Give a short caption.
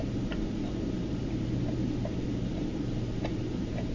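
A steady low hum with faint light clicks scattered irregularly through it.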